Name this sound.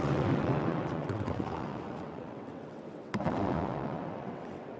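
breakfall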